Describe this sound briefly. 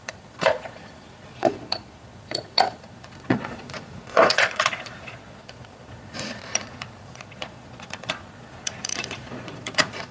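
Scattered clicks, clinks and knocks of hand work on an engine's ignition coils and their plastic connectors as they are unclipped, pulled and set aside.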